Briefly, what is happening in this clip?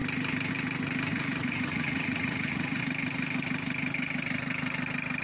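Toyota 3L 2.8-litre four-cylinder diesel engine idling steadily.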